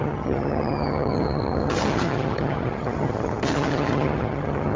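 Fireworks going off over the sea: two sharp booms, the first about two seconds in and the second a second and a half later, with a few smaller pops. A high whistle falls in pitch through the first two seconds and ends at the first boom.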